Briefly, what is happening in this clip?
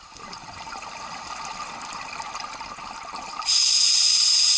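Scuba diver breathing through a regulator underwater.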